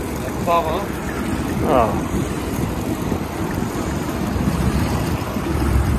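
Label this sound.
wind noise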